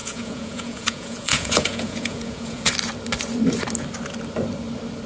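Paper and card being handled on a table: scattered rustles and sharp taps, the loudest a single sharp tap nearly one and a half seconds in, over a faint steady low hum.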